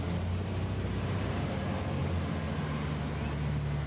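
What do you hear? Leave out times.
Heavy diesel engine of a Kirow Slag Taurus P 120 slag pot carrier running as the vehicle drives.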